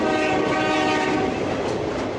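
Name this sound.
train horn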